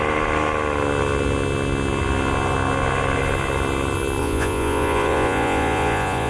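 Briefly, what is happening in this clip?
Two-stroke Simonini Mini 4 paramotor engine droning in flight.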